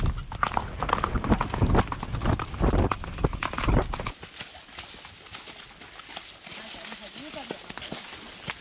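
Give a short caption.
Horses' hooves clip-clopping at a walk on a dirt and gravel track.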